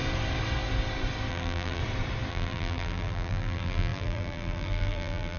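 Henseleit rigid-rotor radio-controlled model helicopter flying high and fast, heard as a steady hum of rotor and motor tones. Its pitch rises slightly about three and a half seconds in.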